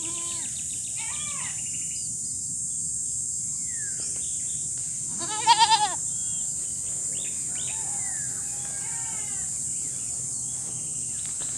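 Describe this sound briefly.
Goats bleating over and over from all around the herd, several sharp, loud calls standing out, as a dog harasses and frightens them. A steady high insect buzz runs underneath.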